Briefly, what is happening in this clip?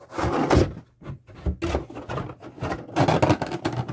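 Trading card packaging being handled and opened by hand.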